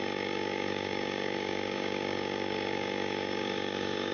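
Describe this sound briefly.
GOOLOO cordless portable tire inflator's small electric air compressor running steadily under load, pumping up a pickup truck tire, with an even, unchanging hum of many tones.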